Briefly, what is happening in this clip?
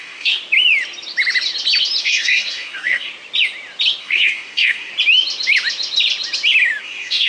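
Small songbirds chirping: many quick, overlapping short calls.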